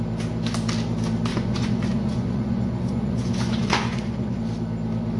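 A tarot deck being shuffled by hand: a run of light clicks and flicks of card edges, with one louder slap about three and a half seconds in, over a steady low hum.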